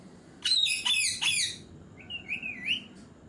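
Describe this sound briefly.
Ring-necked parakeet calling: several bursts of rapid, harsh squawks repeated many times in quick succession.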